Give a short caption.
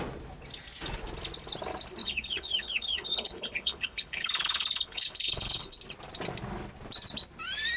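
Small aviary finches chirping and calling.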